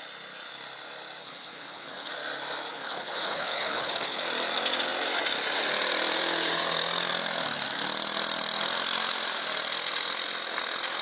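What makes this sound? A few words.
motorcycle engine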